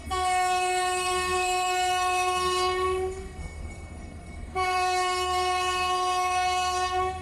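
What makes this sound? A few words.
locomotive horn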